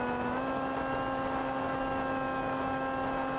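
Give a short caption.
Brushless electric motor and 8x6 propeller of a TekSumo FPV plane, heard through the onboard camera: a steady buzzing whine over rushing wind noise.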